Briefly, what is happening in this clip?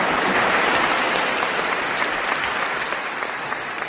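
Audience applauding.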